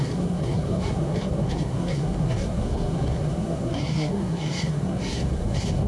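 Freshly sharpened folding-knife blade shaving hair off a forearm: a run of short, dry scratches, about two a second, testing the edge.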